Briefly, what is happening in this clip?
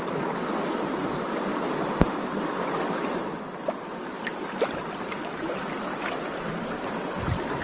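Shallow river current running over a rocky riffle, a steady rush of water.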